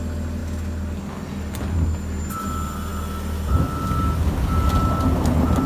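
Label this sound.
snowcat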